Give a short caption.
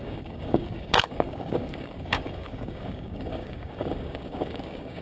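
Mountain bike riding down a loose gravel and stone singletrack: steady tyre rumble and rattle over the stones, with a few sharp knocks as the bike clatters over rocks.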